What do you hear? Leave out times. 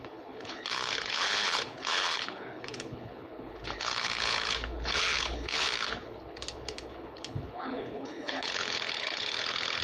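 A DCA ADJZ18-10E cordless drill's motor is run in repeated short trigger pulls, about fifteen bursts.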